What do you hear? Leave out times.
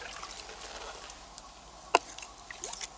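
Wet squelches and clicks from hands working the soft flesh of an opened pearl mussel.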